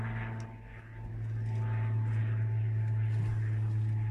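A steady low mechanical hum, like an engine or motor running nearby. It dips briefly about a second in.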